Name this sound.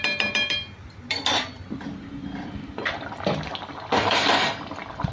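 pan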